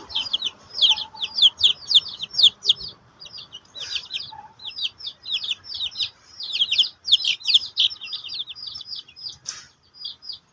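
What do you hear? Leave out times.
Young chickens peeping: rapid runs of short, high, downward-sliding peeps, broken by a couple of brief pauses.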